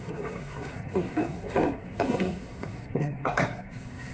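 Spoon stirring and scraping thick masala against the sides of an aluminium pot while it sautés, a series of irregular scrapes and knocks.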